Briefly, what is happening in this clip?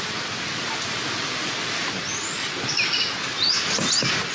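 Jungle ambience: a steady hiss of the forest with scattered short bird chirps.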